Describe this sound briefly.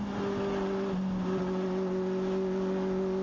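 Legends race car's Yamaha motorcycle engine at racing speed, heard from inside the cockpit.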